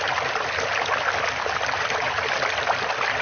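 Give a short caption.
Steady running water of a babbling stream, a continuous trickling and splashing hiss that holds an even level throughout.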